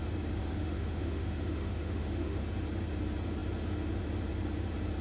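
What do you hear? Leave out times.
Hoover Nextra top-loading washing machine on a spin-only cycle, its drum spinning at a steady speed: a constant deep hum with a steady higher tone above it and an even rushing noise, unchanging throughout.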